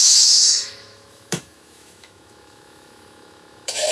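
Lightsaber sound board playing its ignition effect through the hilt's speaker: a loud hissing surge under a second long that settles into a faint steady electric hum. There is a single click about one and a half seconds in, and the second saber's ignition surge starts at the very end.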